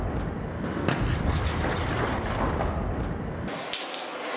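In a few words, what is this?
blowtorch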